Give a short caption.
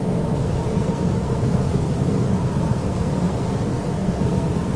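Low, steady rumble of an approaching freight train.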